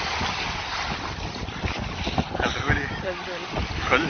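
Feet splashing through shallow seawater as a man runs out of the sea, with wind buffeting the microphone. A man's voice comes in over it during the second half.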